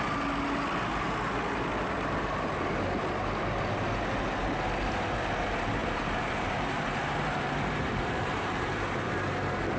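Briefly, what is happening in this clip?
Diesel engines of a procession of farm tractors running steadily as they drive past one after another over a stony track.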